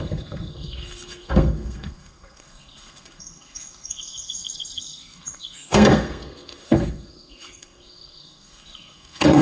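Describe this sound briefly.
Wood-Mizer LT40 sawmill engine idling steadily.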